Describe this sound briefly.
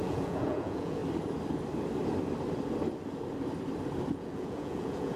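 Indian Railways passenger coach running at speed, heard from its open doorway: a loud, steady rumble of wheels on rail with frequent clattering clicks as the wheels pass over rail joints.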